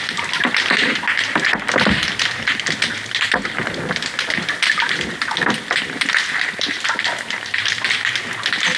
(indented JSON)
{
  "title": "Loch Moidart - Alpheidae (pistol shrimp) Before a Storm",
  "date": "2019-04-07 01:30:00",
  "description": "Recorded with an Aquarian Audio h2a hydrophone and a Sound Devices MixPre-3 (mono)",
  "latitude": "56.79",
  "longitude": "-5.82",
  "altitude": "13",
  "timezone": "Europe/London"
}